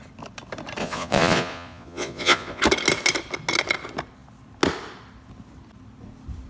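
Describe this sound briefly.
Irregular sharp clicks and clattering of hard plastic and small objects being handled and knocked together, in several separate bursts, over a faint steady low hum.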